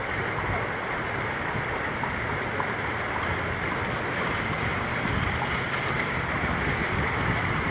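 Steady rush of river water flowing over a shallow riffle, an even hiss with no breaks.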